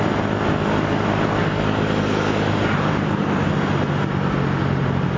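Yamaha YZF-R125's single-cylinder four-stroke engine, fitted with an aftermarket Devil exhaust, running at a steady pitch while the bike cruises, with wind rush on the microphone.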